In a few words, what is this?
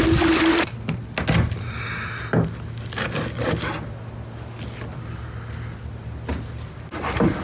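knife chopping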